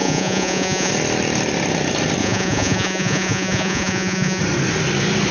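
A motor-driven machine running steadily: a constant low hum with an even hiss over it.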